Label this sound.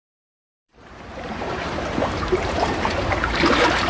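water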